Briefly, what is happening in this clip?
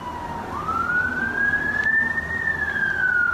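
Ambulance siren passing outside, heard faintly.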